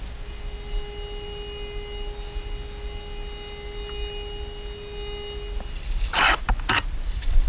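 White's TM-808 two-box metal detector sounding a steady humming tone for about five seconds, the signal of a buried metal target beneath the search head. Near the end come rustling steps on dry leaf litter and one sharp knock.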